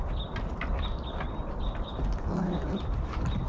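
Paws knocking and scrabbling on a wooden log deck as a wolf, a large dog and a puppy scuffle, giving scattered short clicks and knocks.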